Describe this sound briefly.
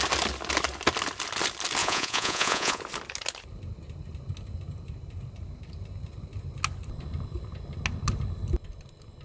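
Plastic food packaging crinkling and tearing as it is worked open by hand, in long bursts of rustling with short pauses.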